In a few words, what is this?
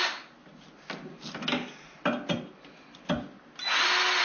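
grease gun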